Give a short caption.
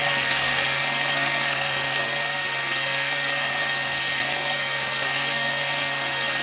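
Electric hand blender motor spinning up and running with a steady high whine over a low hum.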